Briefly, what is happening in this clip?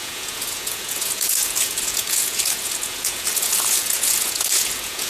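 Plastic trading-card top loaders and sleeves being handled.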